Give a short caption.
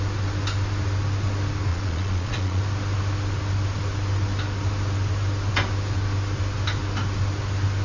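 Steady low machine hum, with about ten light, sharp clicks and taps scattered through it from hands and tools working a fitting on a cylinder head clamped in a pressure-test rig.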